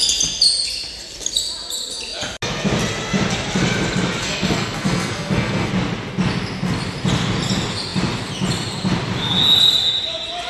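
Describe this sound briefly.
Handball match in a large, echoing sports hall: the ball bouncing on the hall floor amid players' and spectators' voices, growing louder in several stretches.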